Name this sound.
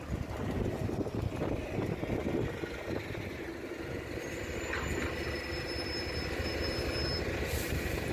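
bus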